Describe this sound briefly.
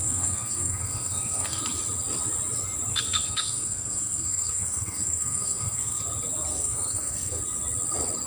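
Insects trilling steadily at a high pitch, the chorus pulsing in a regular beat.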